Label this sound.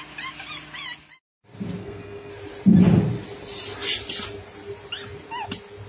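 puppy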